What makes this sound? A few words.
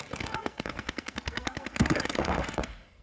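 paintball marker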